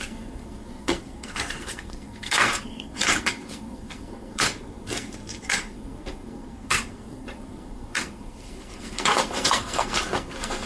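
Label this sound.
eggshells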